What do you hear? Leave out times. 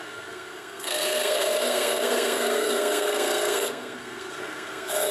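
Skew chisel cutting wood on a spinning spindle on a wood lathe.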